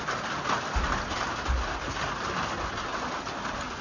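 Steady rain falling, heard from under a trail shelter's metal roof, with many separate drop hits through the hiss. A few low bumps come between a half and one and a half seconds in.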